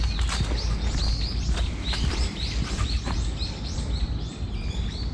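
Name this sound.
bird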